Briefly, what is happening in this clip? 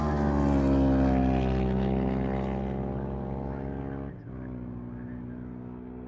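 A classic racing motorcycle engine at full throttle.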